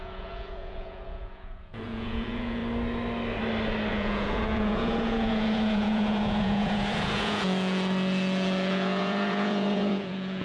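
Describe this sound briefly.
BMW S1000 XR motorcycle's inline-four engine running hard through bends, its pitch holding, stepping and sliding with throttle and gear changes as it passes.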